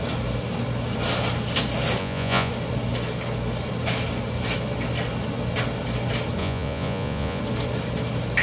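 Kitchen handling sounds: scattered light clicks and knocks, the sort made by cupboards and utensils being handled. A steady low hum runs underneath.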